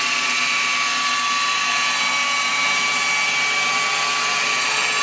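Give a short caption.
Electric chainsaw on a Logosol chainsaw sawmill ripping a log lengthwise: the motor runs at a steady, high-pitched whine of constant pitch while the chain cuts through the wood.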